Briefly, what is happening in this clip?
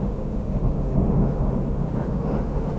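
Thunder rumbling on and off in long rolls that swell and fade several times, over the steady sound of rain.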